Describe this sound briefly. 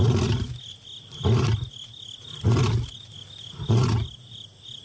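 Young male lion roaring to call his separated brother.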